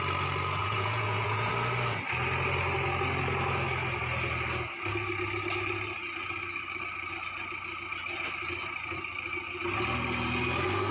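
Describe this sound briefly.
JCB 3DX backhoe loader's diesel engine running and revving up again and again under hydraulic load as the front bucket scoops earth and lifts it. It is loudest while the loaded bucket is being raised.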